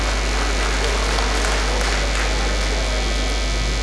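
Steady low electrical mains hum, with faint background voices.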